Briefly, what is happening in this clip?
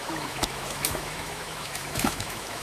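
Steady rush of a flowing stream, with a few sharp snaps and knocks of wood as branches are handled.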